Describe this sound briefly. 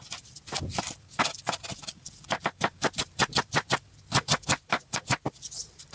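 Chef's knife dicing bell peppers on a bamboo cutting board: quick runs of sharp taps of the blade on the wood, in bursts with short pauses between.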